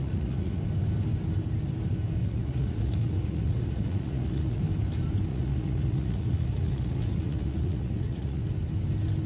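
Jet airliner cabin noise heard from a window seat: the engines of a Ryanair Boeing 737-800 running with a loud, steady low rumble and a steady hum as the plane rolls along the ground.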